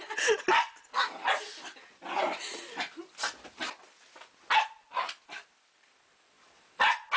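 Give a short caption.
Small white dog barking and yipping.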